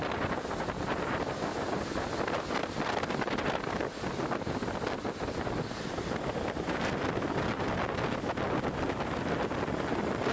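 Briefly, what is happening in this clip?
Strong wind blowing across the microphone over the rush of a rough, breaking sea and the ship's foaming wake, one steady, unbroken wash of noise with no let-up.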